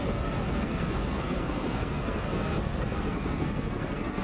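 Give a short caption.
Passenger coaches of a departing steam-hauled train rolling past at low speed, a steady rumble of wheels on the rails.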